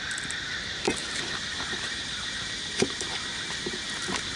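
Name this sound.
insects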